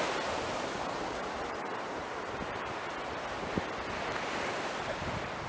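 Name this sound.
surf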